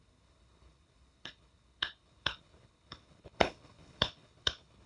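Fingers snapping about eight times, roughly two snaps a second, starting about a second in, made close to a sound-detection sensor module to trigger it.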